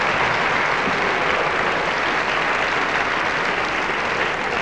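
Studio audience applauding, a dense steady clapping that eases off slightly near the end.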